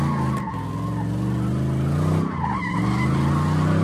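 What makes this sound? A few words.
car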